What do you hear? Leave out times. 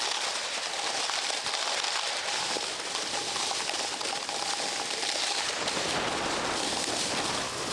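Loud, steady rush of wind on the microphone mixed with snow hissing and scraping underfoot while sliding fast down a snowy slope.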